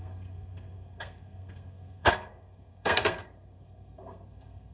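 A spatula working a vegetable stir-fry in a frying pan on a stove, with light scrapes and clicks, a sharp knock about two seconds in and a short clatter of utensil against pan about a second later.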